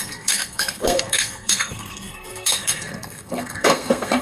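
Irregular clinks and taps of a spoon against a bowl and the rim of a metal cooking pot as a curd-and-poppy-seed paste is scraped out into the pot, several knocks close together at times.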